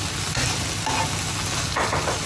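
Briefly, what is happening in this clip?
Wooden spatula stirring mushroom masala in a kadai over a low sizzle of frying, with a few short scrapes.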